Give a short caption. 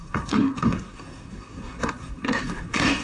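Handling noise: a string of sharp knocks and clicks from hard objects being picked up and set down.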